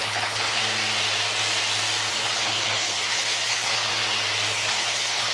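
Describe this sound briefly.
Festool RO90 Rotex sander with a 40-grit disc running steadily, sanding down heavy draw-knife cuts on a wooden slab's natural edge, together with the hiss of its dust extractor.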